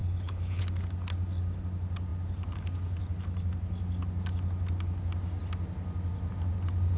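A passing train gives a steady low rumble, with scattered light clicks above it.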